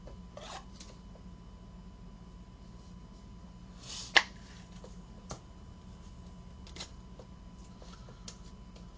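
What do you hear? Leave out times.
Trading cards being handled and flipped through on a table.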